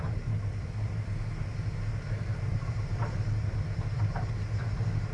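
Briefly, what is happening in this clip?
A vehicle driving over a rough gravel dirt road: a steady low engine and road rumble, with scattered clicks and rattles from stones under the tyres and the shaking bodywork.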